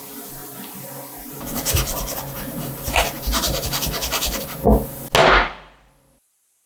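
A metal sheet pan of cake batter scraped and shifted on a wooden table, then knocked down on the table twice near the end, the first knock the loudest and sharpest.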